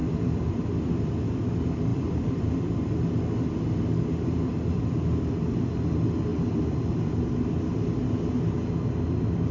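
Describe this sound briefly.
ATR twin-turboprop airliner's engines and propellers running at low power while the aircraft taxis after landing, heard from inside the cabin. A steady, loud, low drone with a faint steady whine above it.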